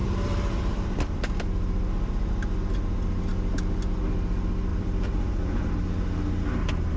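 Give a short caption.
Helicopter running.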